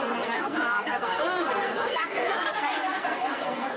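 Several people talking at once in overlapping conversation, a steady group chatter.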